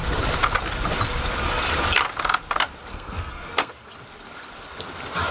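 Short high-pitched squeaks from the seabirds crowding the boat, repeating about once a second. Under them is a low rumble of wind and water that drops away about a third of the way in, with a couple of sharp clicks in the middle.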